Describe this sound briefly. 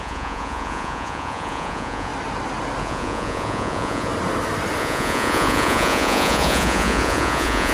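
Road traffic: cars passing close by on a town street.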